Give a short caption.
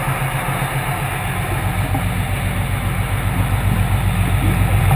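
A ship's engine and propeller machinery heard underwater near the stern: a steady, rapidly pulsing low hum, muffled by the water.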